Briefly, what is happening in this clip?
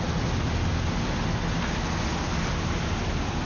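Steady hiss of rain and wet city traffic, with a low engine hum from passing vehicles underneath.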